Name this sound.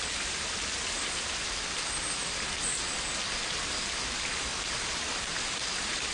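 rain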